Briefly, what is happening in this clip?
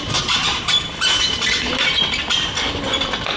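Horizontal bar creaking and squeaking under a gymnast's swings, with sharp clicks and squeals from the bar and grips throughout.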